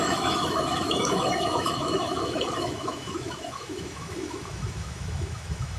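Shallow river water rushing and churning over rocks in a riffle. It is loudest at first and fades about three seconds in, leaving a low rumble.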